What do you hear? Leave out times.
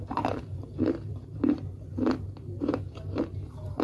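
Baked clay pot being bitten and chewed close to the microphone: sharp, dry crunches with chewing between them.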